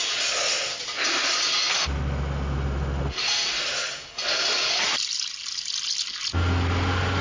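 Bursts of rushing, water-like hiss that cut in and out abruptly, with a deep steady hum coming in twice in between.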